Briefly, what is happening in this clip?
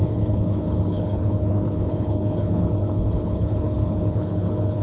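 Steady low mechanical hum, unchanging throughout, with a few faint soft clicks.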